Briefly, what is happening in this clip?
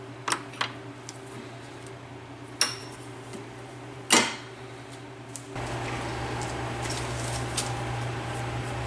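Scattered light metallic clicks and clinks of steel lathe parts being handled and fitted: a threaded drawbar slid through the lathe's headstock spindle and a collet set on its nose.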